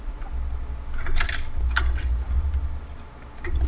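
A handful of short, scattered clicks from a computer mouse and keyboard as the mesh is edited, over a low steady hum.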